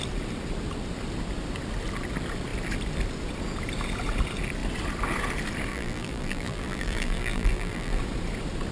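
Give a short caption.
Kayak paddle dipping into slow creek water.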